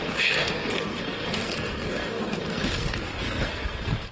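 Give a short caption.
Steady wind and road noise of a mountain bike ride, with the wind rushing over the microphone.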